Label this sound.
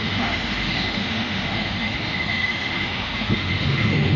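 steam train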